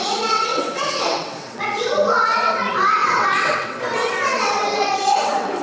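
Only speech: a young girl speaking into a handheld microphone.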